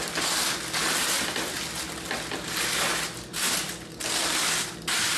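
Thin white wrapping crinkling and rustling as it is pulled by hand off a large plastic action figure, in uneven bursts with a few louder rustles in the second half.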